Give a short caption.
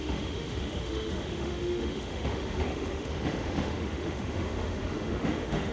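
JR 211 series electric train pulling out of the station and running past, a steady low rumble with wheels clicking over the rail joints.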